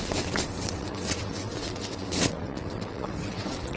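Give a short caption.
Close-miked eating of rice with dal and fish curry: wet squelching and smacking of chewing, with scattered clicks and a few sharper smacks.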